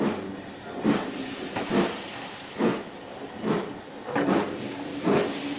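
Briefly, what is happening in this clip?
Ivatt Class 2MT 4-6-0 steam locomotive 46447 pulling away with its train, heard from a coach window behind.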